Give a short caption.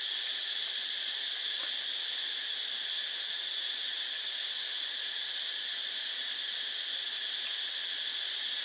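Steady high-pitched insect chorus, an unbroken even drone.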